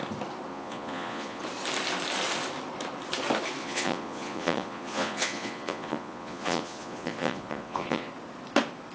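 Scattered light clicks, knocks and rustling of small objects being handled, with a short hiss about one and a half seconds in.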